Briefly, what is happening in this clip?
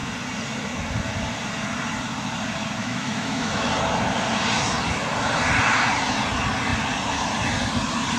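Bombardier CRJ regional jet's two rear-mounted turbofan engines running at low taxi power: a steady rumble and jet whine that swells in loudness a few times as the aircraft rolls past.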